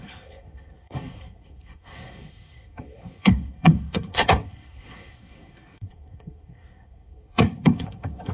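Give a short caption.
Hand ratchet clicking in short runs with pauses between them as the top mount nuts of a rear shock assembly are tightened.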